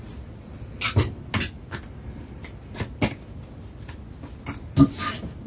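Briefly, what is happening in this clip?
A deck of tarot cards being shuffled and handled: faint, scattered soft snaps and rustles.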